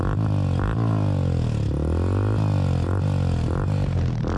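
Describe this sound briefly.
Yamaha R15 V4's 155 cc single-cylinder engine being blipped up and down over and over through an aftermarket Akrapovič-style slip-on muffler being test-fitted.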